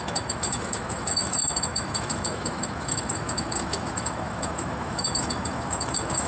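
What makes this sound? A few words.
insects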